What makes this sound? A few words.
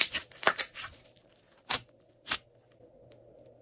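slime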